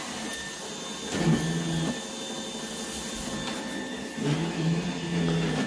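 iRobot Roomba 960 robot vacuum running on carpet, its motors giving a steady whir with two stretches of a louder hum, briefly about one and a half seconds in and again from about four and a half seconds in until near the end, as it manoeuvres over a phone charging cable.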